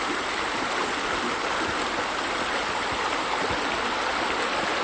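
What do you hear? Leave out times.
Steady splashing and trickling of running water from pool water features, a bubbler fountain and sheer descents pouring off a raised wall into the pool.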